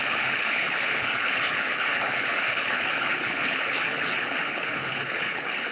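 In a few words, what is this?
applause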